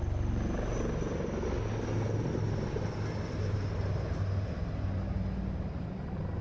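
A formation of three HAL Advanced Light Helicopters flying over: loud, steady rotor and turbine noise with a faint high whine that slowly falls in pitch.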